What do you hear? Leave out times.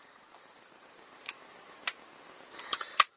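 Sharp metallic clicks from a deactivated Beretta 92FS pistol being worked by hand, its safety lever and hammer flicked with the safety on. About seven clicks are spread irregularly.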